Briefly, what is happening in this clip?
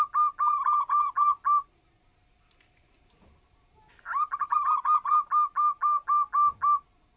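Zebra dove (perkutut) singing.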